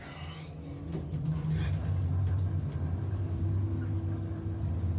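Lift car in motion: a steady low hum and rumble from the moving car that builds up about a second in and holds.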